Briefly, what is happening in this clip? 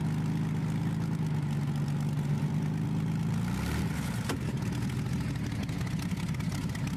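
Packard Bentley's 42-litre water-cooled V12 engine running at a deep, steady idle.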